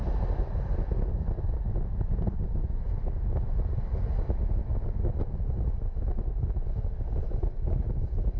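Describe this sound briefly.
Budapest tram running along the line, heard from aboard: a steady rumble of wheels on rail.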